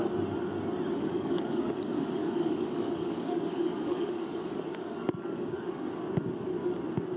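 Steady loud din of a large crowd in the shallow surf, with three sharp bangs in the last few seconds.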